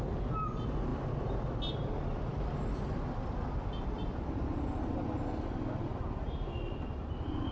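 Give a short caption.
Steady low rumble of a motorcycle engine and wind while riding in city traffic.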